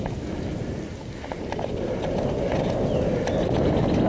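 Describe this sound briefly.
Mountain bike rolling fast over a wet, leaf-covered dirt trail.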